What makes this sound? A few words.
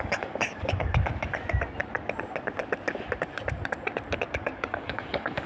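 toy train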